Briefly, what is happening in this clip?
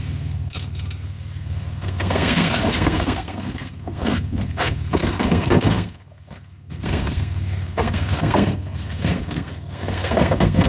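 Flattened cardboard boxes rustling, crackling and scraping against the sides of a plastic recycling bin as they are pushed aside by hand, in irregular bursts with short pauses. A steady low rumble runs underneath.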